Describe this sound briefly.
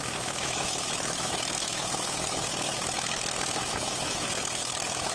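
Class 37 diesel-electric locomotive working under power.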